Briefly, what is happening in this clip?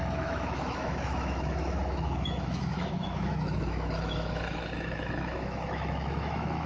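Diesel engines of heavy trucks, including a Hino, running slowly through a tight bend.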